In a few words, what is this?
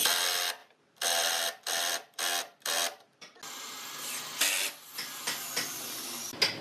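power tool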